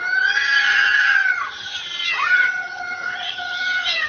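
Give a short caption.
Cats yowling in a face-off.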